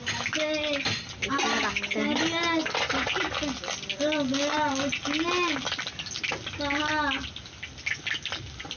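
A metal spatula scrapes and taps against an iron kadhai as pieces of fish frying in oil are lifted out, with sharp clinks from time to time. Over it, short rising-and-falling vocal calls repeat throughout.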